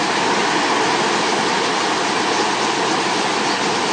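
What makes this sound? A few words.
ambient noise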